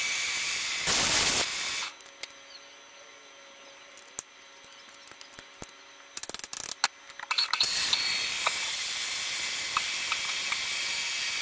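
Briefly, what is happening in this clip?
A milling machine's face mill cutting a metal block, giving a steady high-pitched cutting hiss with faint ringing tones.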